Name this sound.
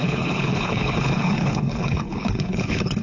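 boat motor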